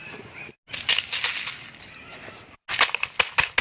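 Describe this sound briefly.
Dried red chilies tipped into a clay mortar with a dry rustle and scattered knocks, in short edited bits.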